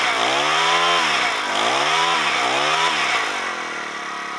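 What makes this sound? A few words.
small engine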